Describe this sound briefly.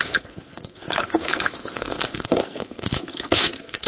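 Flood-damaged floor carpet and plastic interior trim of a Mazda Miata being pulled and handled by hand: a run of irregular rustling, tearing and scraping noises in short bursts.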